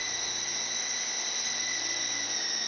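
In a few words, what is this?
RC helicopter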